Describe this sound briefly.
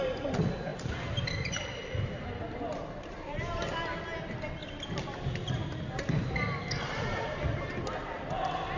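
Doubles badminton rally on an indoor court: repeated sharp racket strikes on the shuttlecock and footfalls on the wooden floor, with a few short squeaks.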